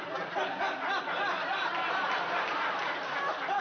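Studio audience laughing, with a man laughing close by.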